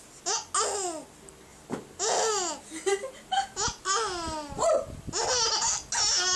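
Baby laughing in a string of short, high-pitched bursts, each falling in pitch, starting a little under half a second in.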